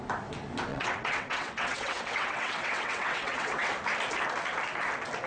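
A room audience applauding. It starts with scattered claps and swells within about a second and a half into steady, full applause.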